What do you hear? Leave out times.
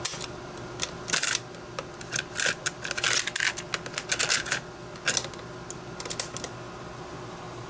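Electra radio-recorder.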